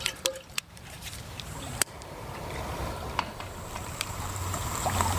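Water poured from a plastic bottle into a stainless gooseneck kettle, gurgling, stopping about half a second in. Then a few sharp clicks as a long lighter is put to the brass burner under the kettle, over a hiss that grows louder toward the end.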